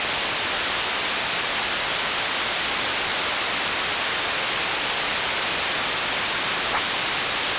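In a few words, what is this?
radio static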